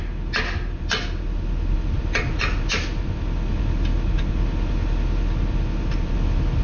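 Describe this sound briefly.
Mini excavator's diesel engine idling steadily.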